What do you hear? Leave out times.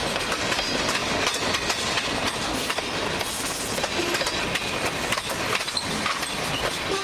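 Freight tank-car wheels hammering over the joints of jointed rail as the train rolls past: a dense, steady clickety-clack of wheel strikes with rail rumble.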